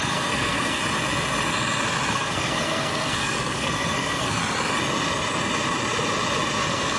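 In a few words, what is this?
gas torch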